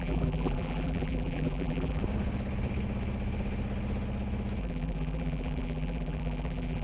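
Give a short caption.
A 26 ft sailing yacht's engine running steadily, a low even drone, as the boat motors along under power.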